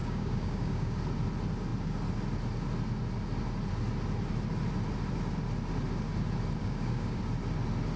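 Light aircraft's piston engine and propeller running steadily, heard loud from inside the cockpit.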